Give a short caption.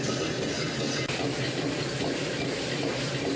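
Stir-frying in a wok over a high-flame gas wok burner: the burner's steady roar under sizzling food, with a metal ladle scraping and knocking against the wok again and again.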